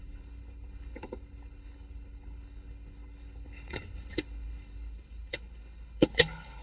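A plastic drink bottle crinkling and knocking as it is drunk from and lowered. There are a few sharp crackles, and the two loudest come close together near the end, over a low steady hum in the car cabin.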